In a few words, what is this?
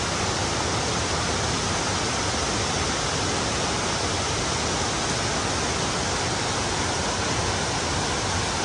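dam water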